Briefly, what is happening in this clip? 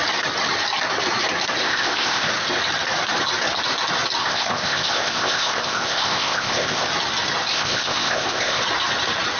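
Heavy hail, stones the size of ping-pong balls, pelting down in strong wind: a loud, dense, unbroken clatter of countless small impacts.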